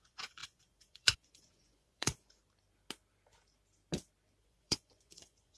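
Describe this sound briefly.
Knife cutting and shaving a dry, brittle bar of soap: short crisp scrapes and crunches as flakes break away.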